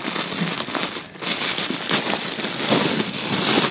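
Clear plastic polybag crinkling and rustling as it is handled around a garment, with a sharp crackle about two seconds in.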